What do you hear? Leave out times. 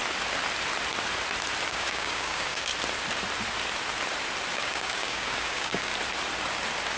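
Light drizzle falling steadily in an even hiss.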